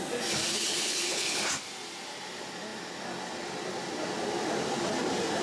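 Compressed air from a railroad car's air brake line hissing out in a loud burst for just over a second, cutting off with a sharp pop, against a steady low rumble of the train.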